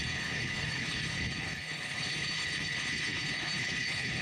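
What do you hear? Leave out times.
Avro RJ85's four Honeywell LF507 turbofans running at low taxi power.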